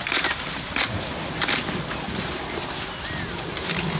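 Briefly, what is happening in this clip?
Dry branches and twigs snapping and crackling as an elephant herd pushes through dry bush.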